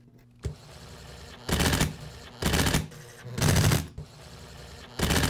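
Torx driver turning in the screws that secure the clutch and chuck assembly of a DeWALT cordless hammer drill: four short bursts, each about half a second long.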